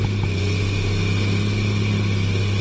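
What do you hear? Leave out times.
Caterpillar tractor's diesel engine running steadily under load while pulling a cultivator through the soil, heard from inside the cab as a constant low drone.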